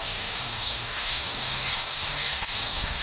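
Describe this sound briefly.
18-volt Makita cordless drill spinning a flex (ball) hone in a cast-iron cylinder bore of a Ford 7.3 IDI V8 diesel block: a steady high hiss and whir of the abrasive balls scraping the oiled bore.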